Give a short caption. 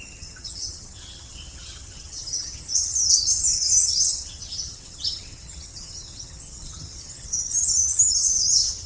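Birdsong.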